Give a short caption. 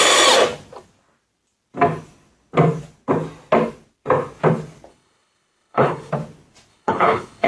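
Cordless drill run in several bursts, drilling into plywood.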